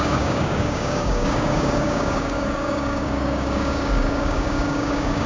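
Zero SR/F electric motorcycle cruising at a steady speed: its motor gives a steady whine over wind and road rumble.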